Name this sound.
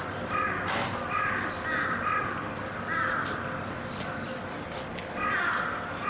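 crow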